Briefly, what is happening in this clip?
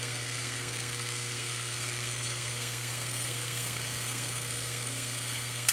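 Electric motor spinning an abrasive polishing wheel while a tin-plated grater blank is held against it to smooth its surface: a steady motor hum under a grinding hiss, with a few brief clicks.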